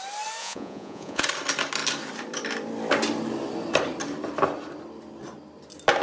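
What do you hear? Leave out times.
A table saw cutting a board.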